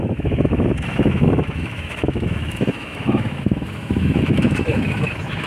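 Wind buffeting the phone's microphone: a loud, gusty rumble that swells and drops irregularly.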